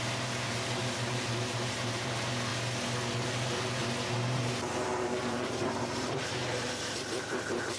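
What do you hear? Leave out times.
Pressure washer running steadily: the pump's constant hum under the hiss of the high-pressure water jet spraying onto a vehicle's bodywork.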